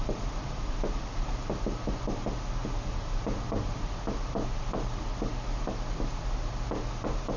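Dry-erase marker writing on a whiteboard: a run of faint, irregular taps and short scratches as each stroke is drawn.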